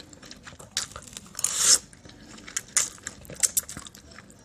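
Close-up mouth sounds of eating noodles: slurping the strands in and wet chewing, with scattered short clicks and smacks.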